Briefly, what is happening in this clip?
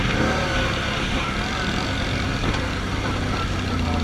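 ATV engine running steadily at riding speed.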